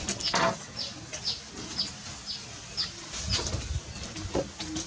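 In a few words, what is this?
spoon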